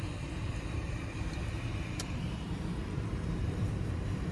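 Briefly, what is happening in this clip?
Steady low rumble of a moving vehicle.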